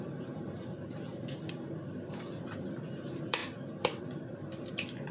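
Kitchen handling sounds: a few sharp, light clicks and taps of utensils and dishware, most of them in the second half, over a faint steady background.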